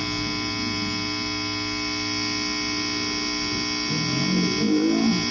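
Steady mains hum from an ungrounded turntable feeding a cheap workbench amplifier, under the playback of a spoken-word vinyl record; a low voice from the record comes in briefly at the start and again from about four and a half seconds in.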